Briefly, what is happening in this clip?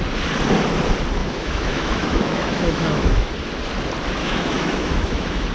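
Small waves breaking and washing through the shallows, with strong wind buffeting the microphone.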